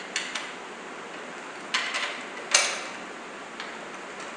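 Allen wrench clicking against a metal leg connector while the screws and nuts of a table's leg frame are tightened by hand: a few scattered clicks, the loudest about two and a half seconds in.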